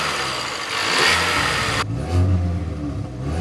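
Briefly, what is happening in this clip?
Ford Maverick's 2.0-litre EcoBoost turbocharged inline-four running under the open hood, revved in about four quick blips that rise and fall.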